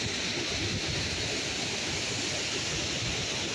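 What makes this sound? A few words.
waterfall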